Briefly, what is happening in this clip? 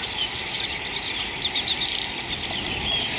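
Outdoor wildlife ambience: a steady, high insect trill under a busy scatter of short bird chirps and calls.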